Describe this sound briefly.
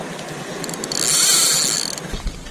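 Spinning fishing reel being cranked, its gears whirring in two spells.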